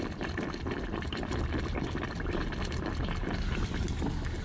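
Duck deep-frying in hot peanut oil: a steady crackling sizzle of bubbling oil, with a single sharp click from the metal tongs about four seconds in.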